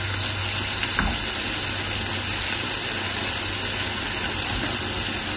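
Chopped leek, peppers, tomato and onion sizzling steadily in oil in a frying pan as they sauté.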